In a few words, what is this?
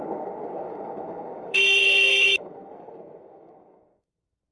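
siren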